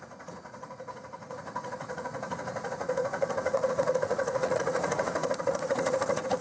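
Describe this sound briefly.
Miniature steam locomotive running with a passenger train, its chuffing and wheel noise steady and rising and falling as it passes.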